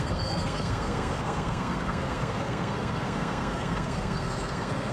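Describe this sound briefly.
Diesel heavy equipment running steadily.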